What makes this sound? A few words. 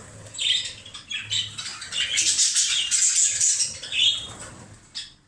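budgerigar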